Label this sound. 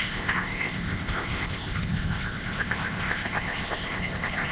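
hose spray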